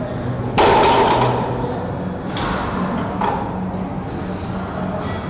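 A loaded deadlift barbell, about 500 lb of black plates, thudding onto the rubber gym floor as it is lowered between pause reps. There is a loud thud about half a second in, lighter knocks in the middle and another loud thud at the very end.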